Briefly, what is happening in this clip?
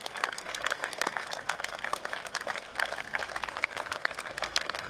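A large crowd applauding steadily, many people clapping at once.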